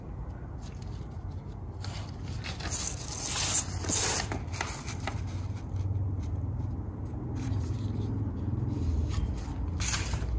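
Template paper rustling and scraping as it is handled and folded, in a few short bursts, loudest about three and a half to four and a half seconds in and again near the end, over a steady low hum.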